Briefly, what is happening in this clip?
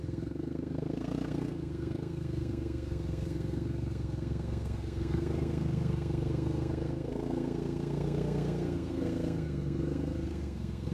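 Yamaha Grizzly 700 ATV's single-cylinder engine running under load as the quad crawls up a rocky stream bed, its revs rising and falling.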